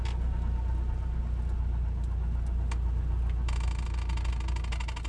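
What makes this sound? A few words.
aircraft engine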